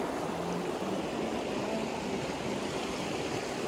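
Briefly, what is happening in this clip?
River water rushing in a steady, even wash.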